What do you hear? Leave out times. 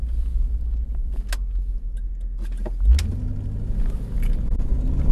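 Buick Roadmaster's LT1 V8 running under way with a steady low rumble.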